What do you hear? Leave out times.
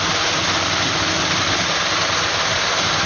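Self-propelled forage harvester running steadily as it cuts and chops a standing fodder crop: a loud, even engine and machinery drone, with a thin high whine running above it.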